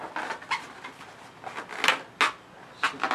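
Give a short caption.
Inflated latex twisting balloons handled and shifted in the hand, rubbing and squeaking against each other in a run of short, irregular strokes, grouped in a few clusters.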